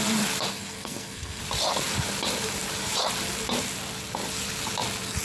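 Curry paste, onions and tomato sizzling in oil in a wok while a metal spatula stirs them, with sharp scrapes and taps of the spatula against the pan at irregular intervals. The sound cuts off suddenly near the end.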